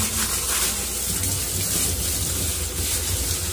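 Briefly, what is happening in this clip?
Kitchen tap running steadily into a stainless steel sink, the water splashing over a raw whole chicken in a plastic tub as it is rinsed by hand.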